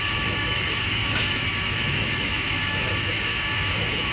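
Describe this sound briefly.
Steady hiss of an air-powered fiberglass spray-up gun spraying resin and glass onto a tank, over a constant low machine hum.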